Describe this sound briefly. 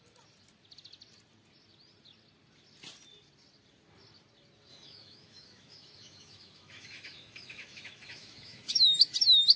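European goldfinch calling.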